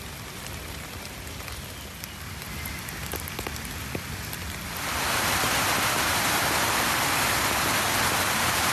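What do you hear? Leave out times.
Steady rain falling on wet ground and foliage, with scattered drip ticks.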